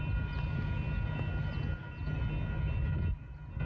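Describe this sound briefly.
Railroad grade-crossing bells ringing steadily. After a brief gap, the deep rumble of an approaching Metra commuter train comes in and grows louder.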